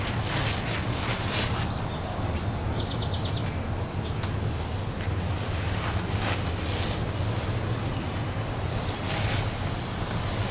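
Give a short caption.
Garden outdoor ambience.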